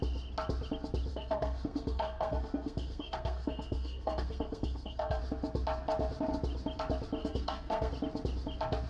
Wholesale District, Indianapolis, IN, USA - Indy Street Percussionist
Binaural recording of street performer playing percussion in downtown Indianapolis. April 29, 2015
Sony PCM-M10, MM BSM-8, Audacity (normalized and fades)